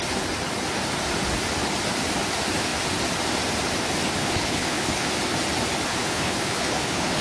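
Heebang Falls, a waterfall dropping about 28 m, rushing steadily as its water pours down onto rock.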